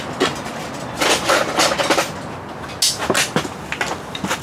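A series of short knocks, clicks and clatters, about ten in all, from tools and parts being handled off-camera. The sharpest knock comes about three seconds in.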